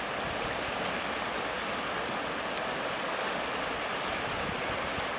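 Steady rushing of a fast-flowing river in spring flood during the ice breakup, carrying broken ice floes downstream.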